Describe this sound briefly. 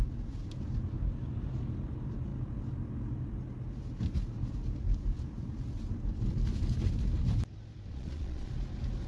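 A car driving through city streets, heard from inside the cabin: a steady low engine and road rumble.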